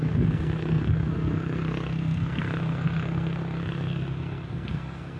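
An engine running steadily with a low, even hum, cutting off suddenly near the end.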